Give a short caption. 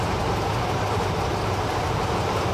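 Train running steadily through a tunnel: a continuous low rumble from the wheels and rails, with a few faint clicks.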